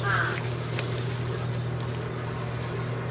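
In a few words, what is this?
ambient hum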